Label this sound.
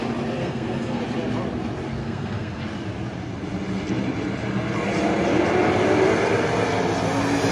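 race car engines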